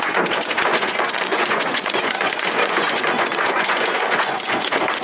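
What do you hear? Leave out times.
Hail and rain pelting the car's roof and windows, heard from inside the car: a dense, steady clatter of small hits.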